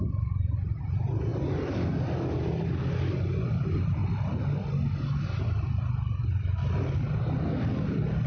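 Motor scooter and minibus engines running in slow, congested street traffic: a steady low engine drone with traffic noise over it.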